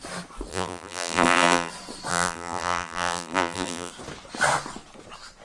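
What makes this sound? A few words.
dog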